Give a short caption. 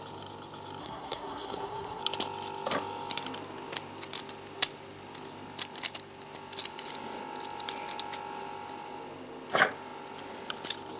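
Small plastic building bricks being handled and pulled apart: scattered faint clicks.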